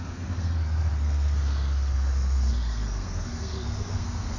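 Low motor-vehicle engine rumble that swells about a second in and fades after about three seconds.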